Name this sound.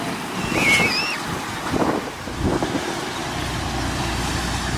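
boat engine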